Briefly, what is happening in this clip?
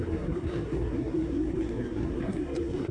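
Tour boat's motor running with a steady hum over a low rumble.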